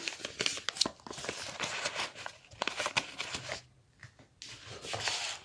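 Irregular rustling and crinkling with small clicks and scuffs as things are handled close to the microphone, with a short lull a little after the middle.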